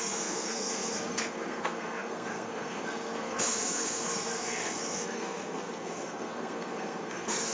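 City bus interior: a steady low hum, broken by short bursts of high hiss about every four seconds, with a faint click a little over a second in.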